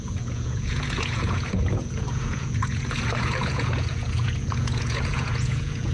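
Steady low hum and water noise on a bass boat, with one sharp knock about one and a half seconds in.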